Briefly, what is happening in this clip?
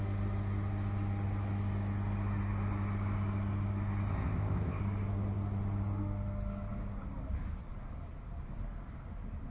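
Inside a Z 20500 electric multiple unit at speed: a steady electrical hum and several whining traction tones that drift slightly in pitch, over the rumble of wheels on rail.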